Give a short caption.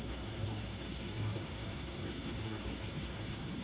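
A long, steady 'sss' hiss of breath pushed out between the teeth, the hissing exercise of a singer's breath-control warm-up. It starts sharply and holds even.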